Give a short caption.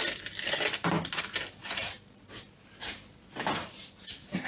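Hands handling tools and small packets on a workbench mat.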